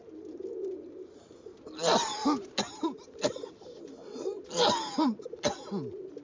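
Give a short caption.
Black tippler pigeons cooing continuously.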